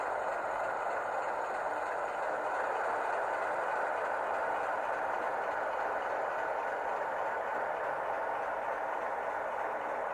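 H0-scale model V36 diesel locomotive running along the track: a steady running noise of its motor and wheels on the rails.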